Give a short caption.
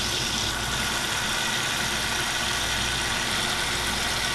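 Sink tap running onto salad greens in a perforated stainless-steel colander, water splashing through the leaves.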